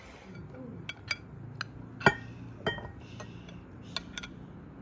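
Glassware and kitchen utensils clinking as a glass food-chopper bowl and dishes are handled on a table. About seven sharp clinks, the loudest a little over two seconds in.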